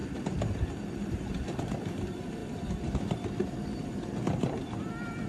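Ride-on miniature train running along its track: a steady rumble of small wheels on the rails with frequent clicking and clattering from the rail joints and open carriages. A short high-pitched call sounds near the end.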